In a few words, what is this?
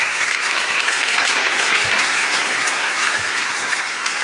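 applause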